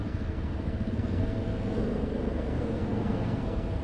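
Quad bike (ATV) engines running steadily, the nearest heard close up from the rider's seat.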